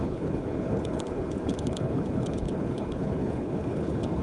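Motorcycle riding at low speed: steady engine and road noise, with scattered light ticks and rattles.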